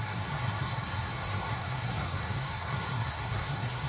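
Newly replaced blower motor of a 2001 Corvette C5's automatic climate control running steadily at high speed: a constant rush of air over a deep hum.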